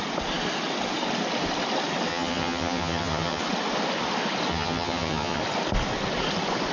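Steady rush of a flowing creek, with a few footsteps on the dirt trail; the loudest step lands about six seconds in.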